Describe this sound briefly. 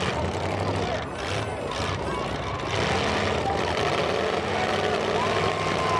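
Several demolition derby cars' engines running together in the arena, loud and steady, with the noise of a crowd behind.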